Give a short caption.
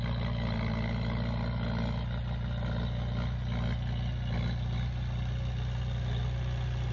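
Diesel engine of heavy earthmoving machinery running steadily under work.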